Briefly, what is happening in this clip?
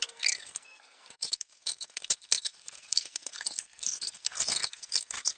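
Stainless steel kitchen vessels and lids clinking, scraping and rattling as they are handled.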